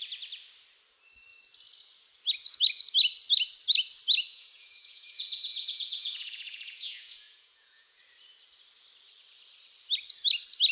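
Songbirds singing: bursts of rapid, high chirps and trills, pausing for a couple of seconds before they start again near the end.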